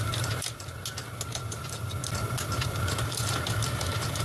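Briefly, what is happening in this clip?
Small metal parts clicking and tapping on a workbench in irregular light ticks, over a steady low hum.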